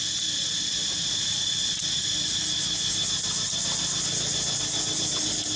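Steady, shrill chorus of insects, with a low hum growing louder in the second half and a sharp click about two seconds in.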